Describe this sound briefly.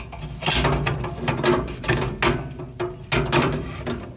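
Metal clinking and scraping as the catalytic combustor in its thin stainless steel retainer is worked against the baffle and secondary air tubes inside a wood stove insert's firebox: a run of quick clinks.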